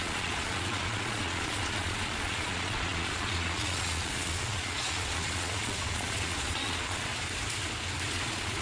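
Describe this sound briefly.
Meat sizzling in hot oil in a large kazan for Uzbek plov, stirred with a long-handled skimmer that knocks sharply against the pot a few times, over a steady low rumble.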